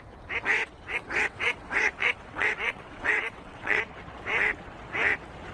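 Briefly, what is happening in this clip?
Ducks calling.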